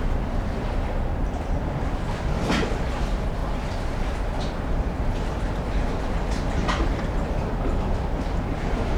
Klaipėda, Lithuania, on a pier's stones
5 May 2016